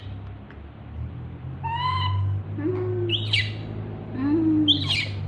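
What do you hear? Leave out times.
Baby macaques screaming in a string of sharp, shrill cries that slide down in pitch.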